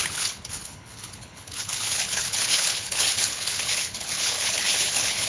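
Aluminium foil crinkling and rustling as it is folded and pressed tightly around a rolled food parcel, a dense crackle that eases for a moment about a second in and then picks up again.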